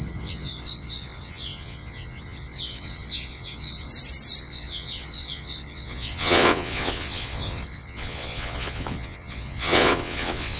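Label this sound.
insects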